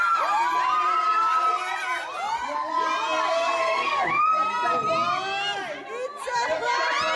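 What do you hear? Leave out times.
A group of children shouting and cheering together, many high voices overlapping.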